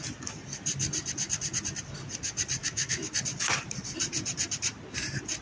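Colored pencil scratching on paper in fast back-and-forth shading strokes, several a second, with short pauses, as layers of colour are laid down to hide the pencil lines. A single sharper tick about two-thirds of the way through.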